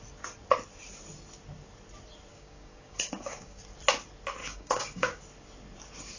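A metal spoon scraping and tapping a small tub of sour cream, several short clicks, as sour cream is spooned out into a bowl of beaten eggs.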